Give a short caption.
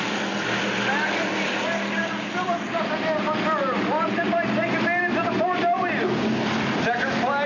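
A field of hobby stock race cars running and revving around a dirt oval, the engine sound rising and falling continuously as the pack goes through the turns.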